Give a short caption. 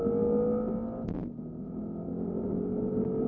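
BMW M5 F10's twin-turbo 4.4-litre V8 heard from inside the cabin, accelerating hard.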